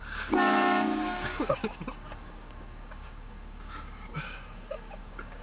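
Train horn blasting once for about a second, a loud chord of several steady tones sounding together.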